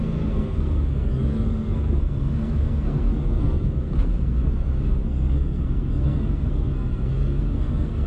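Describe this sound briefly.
Suzuki Khyber's 993 cc three-cylinder G10 petrol engine running as the car drives along, heard from inside the cabin.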